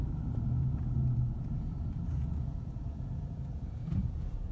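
Car driving slowly, its engine and road noise a steady low rumble heard from inside the cabin.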